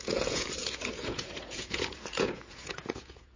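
Plastic packaging bags crinkling as bagged cables are handled and set down in a cardboard box, with one sharp knock about two seconds in.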